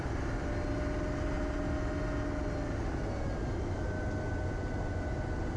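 Humvee's 6.5-litre V8 diesel and drivetrain running steadily at road speed: a deep, even drone with faint whining tones above it, one fading about halfway through and a higher one coming in near the end.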